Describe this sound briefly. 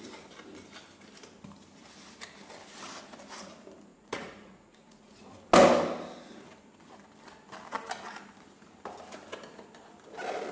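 Cardboard packaging being handled: a white inner box slid out of its sleeve and its flap worked open, with intermittent rustling and scraping.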